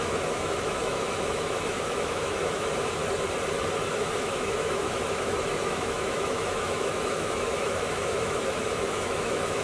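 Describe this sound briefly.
Steady, even rushing noise of a gas hob burner under a pan of curry sauce simmering, the sauce bubbling gently.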